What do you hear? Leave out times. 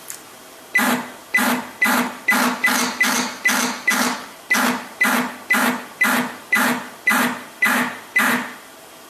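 Stepper motor turning a Sherline rotary table in short jog moves.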